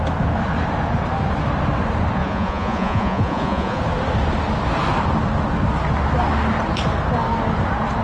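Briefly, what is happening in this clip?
Players shouting and calling out across an outdoor softball field over a steady low background rumble. Now and then there is a sharp knock.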